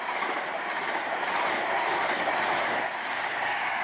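InterCity 125 High Speed Train's Mark 3 coaches passing at speed close by: a loud, steady rush of wheels on rails and air.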